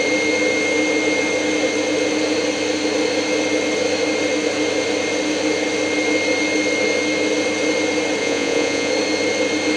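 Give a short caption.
Electric stand mixer running at a steady speed, its whisk beating hollandaise (egg yolks being emulsified with melted butter) in a steel bowl. Its even motor hum carries a steady high-pitched whine.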